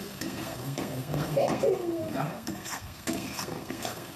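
A spatula stirring and scraping thick masala paste as it sizzles in oil in a metal kadai, with repeated short scrapes against the pan. The masala is nearly fully fried, at the stage where it releases its oil. A short falling tone sounds about one and a half seconds in.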